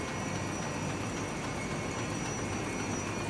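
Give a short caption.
A used 2012 Chinese-built baby diaper production line running: a loud, steady mechanical din with a thin, steady high whine over it.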